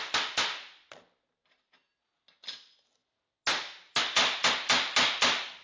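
Hammer whacking a steel tin hive strap flat on a workbench: three blows and a lighter one, a pause of about two seconds, then a quick run of about eight blows.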